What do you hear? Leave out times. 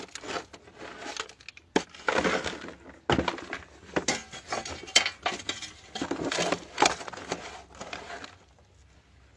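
Hand tool chipping and scraping at rock and earth in a narrow dug-out tunnel: irregular knocks and scrapes.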